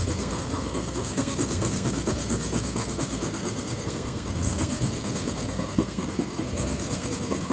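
Coloured pencil scratching on paper in rapid back-and-forth strokes, shading in a box on a printed worksheet.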